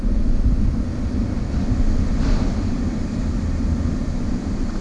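An engine running steadily with a low rumble, with wind noise on the microphone.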